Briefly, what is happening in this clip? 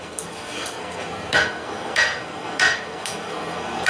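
Hand hammer striking red-hot wrought iron on an anvil while forging an axe head.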